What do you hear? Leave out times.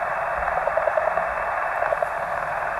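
Shortwave radio audio received in upper sideband on 3164 kHz: a band-limited hiss of static carrying a rapid clicking crackle that swells and fades in bursts.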